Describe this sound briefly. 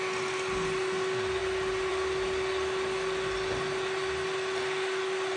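Anex electric hand mixer running at a steady speed, its beaters whisking two eggs in a glass bowl; a steady motor whine.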